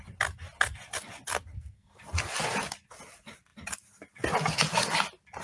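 Scissors snipping fabric in quick small cuts, then two longer rustling, rubbing passages, as the fabric is trimmed close to a stitched embroidery outline.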